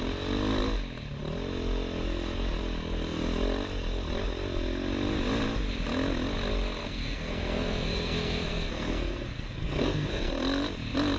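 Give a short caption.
Dirt bike engine revving up and easing off again and again as it is ridden hard over a rough dirt track.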